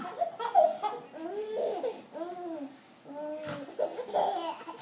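A baby laughing in repeated short bursts of bouncing, breathy giggles with brief pauses between them.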